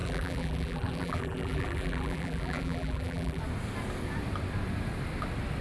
Sanchong, New Taipei city - Corner
Sanzhong District, New Taipei City, Taiwan